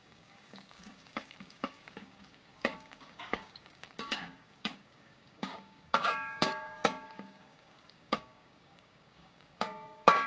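Metal spatula knocking and scraping against a thin metal wok, the pan ringing after the harder strikes, over a faint sizzle of chopped garlic frying in oil. The knocks grow louder about halfway through, and the loudest comes near the end.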